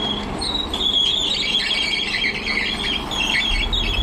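Shrill, uneven metallic squealing from a Volvo EC210B crawler excavator at work, over the low, steady running of its diesel engine.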